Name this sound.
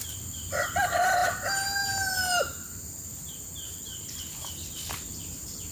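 rooster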